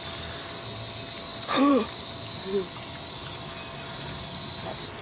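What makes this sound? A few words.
hose nozzle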